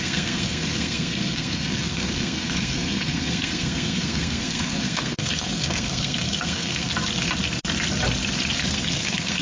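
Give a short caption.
Bone-in meat pieces sizzling steadily in hot oil in a black wok, stirred with a wooden spatula that scrapes and taps against the pan now and then.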